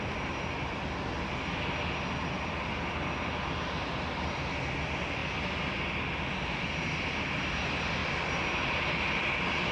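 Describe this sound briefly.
Jet airliner engines running: a steady broad rush of noise with thin high tones held through it.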